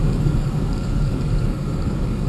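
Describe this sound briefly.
A vehicle driving over a rough dirt and gravel road: a steady, loud low rumble of engine and tyres.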